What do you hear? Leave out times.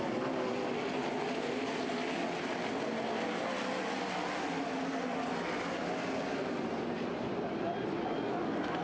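A field of winged sprint cars racing on a dirt oval, their V8 engines running hard together in a loud, continuous drone whose many pitches rise and fall as the cars throttle through the turns.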